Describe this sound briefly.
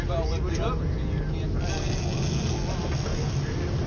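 Boat under way at sea: a steady low rumble of engine and water, with wind buffeting the microphone.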